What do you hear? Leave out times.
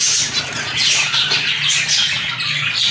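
Budgerigars chirping and chattering in an aviary: many short, high chirps following one another without a break.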